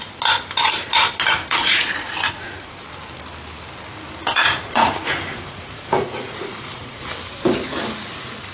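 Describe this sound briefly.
Metal spatula scraping and knocking against a metal kadai while stirring a thick, sticky mix of fried bread and jaggery, in irregular clusters of strokes with short pauses between.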